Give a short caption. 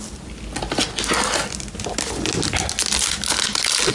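Plastic wrapper of a trading-card pack being torn open and crinkled by gloved hands.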